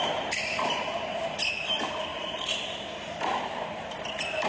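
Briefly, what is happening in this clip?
Tennis ball struck by rackets and bouncing on a hard court during play, a dozen or so sharp hits at irregular spacing over a steady crowd murmur.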